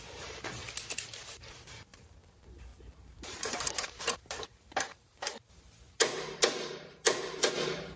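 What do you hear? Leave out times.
Hand tools on a motorcycle's front end: a ratchet and a torque wrench clicking in quick runs as bolts are tightened, with scattered metal clinks and knocks of the tools.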